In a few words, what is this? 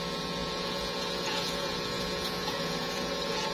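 sizzling butter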